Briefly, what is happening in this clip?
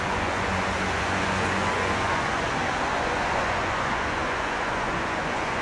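Steady hiss of rain and traffic on a wet city street.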